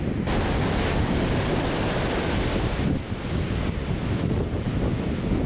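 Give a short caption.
Roar of a large waterfall in heavy flow, heard close to where it plunges, with wind buffeting the microphone.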